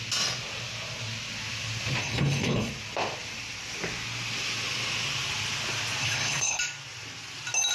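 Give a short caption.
Steel kitchen pots and utensils clanking: a scattering of sharp knocks, a few of them ringing briefly like struck metal, over a steady hiss.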